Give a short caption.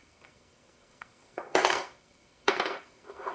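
Metal clinks and clanks as a steel self-centering four-jaw chuck is taken apart on a wooden bench, its parts, screws and hex keys knocking together.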